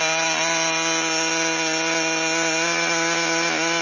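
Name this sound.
glow engine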